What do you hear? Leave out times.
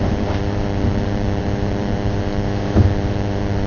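Steady electrical hum on a telephone line while a dialled call connects.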